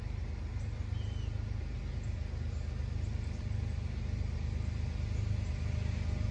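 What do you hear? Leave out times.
Low, steady rumble of an approaching Union Pacific freight train's diesel-electric locomotives, coming in on dynamic brakes, growing slowly louder.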